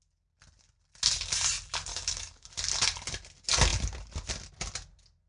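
Foil wrapper of a Magic: The Gathering booster pack being torn open and crinkled by hand. It starts about a second in, with the loudest rips around one and a half and three and a half seconds in, and stops shortly before the end.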